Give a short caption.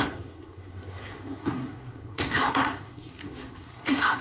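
Spatula scraping and tossing flat rice noodles in a wok.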